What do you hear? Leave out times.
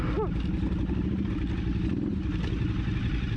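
KTM adventure motorcycle's twin-cylinder engine running at low speed over rough ground.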